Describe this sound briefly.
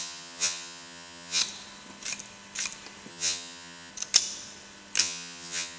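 Hand tools tapping on a cow's hoof during hoof trimming.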